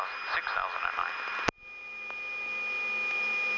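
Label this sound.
helicopter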